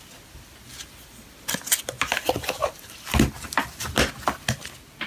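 Hands handling hard plastic toys: a run of short, sharp clicks and taps starting about one and a half seconds in, with two louder knocks in the middle.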